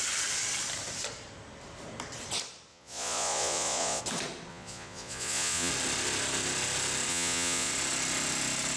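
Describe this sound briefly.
Automatic template sewing machine stitching a jacket's back-and-side seam, running in long steady stretches broken by short bursts of hiss and sharp clicks.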